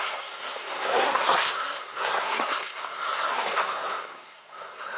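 Repeated swishing and splashing, roughly one stroke a second, of someone moving through shallow water and reeds.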